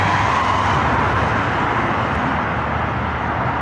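Road traffic: cars driving past on a city street, the tyre and engine noise louder at first and dying down as the road clears near the end.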